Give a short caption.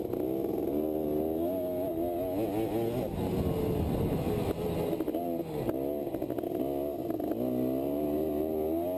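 Honda ATC250R three-wheeler's two-stroke single-cylinder engine heard on board, revving up and dropping back over and over as it is ridden hard through the turns and straights of a dirt track.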